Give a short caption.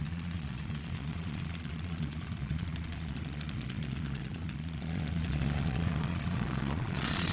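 Motorcycle engines running at low speed in a group ride.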